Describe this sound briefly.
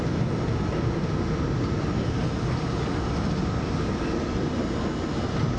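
New York City subway J train running at speed on elevated track through a station without stopping, heard from the front window of the lead car: a steady rumble and rail noise with a steady whine.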